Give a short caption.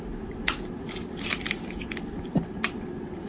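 A Topps Gypsy Queen card pack being worked open.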